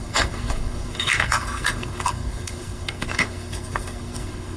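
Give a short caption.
Makeup cases and a spatula being handled.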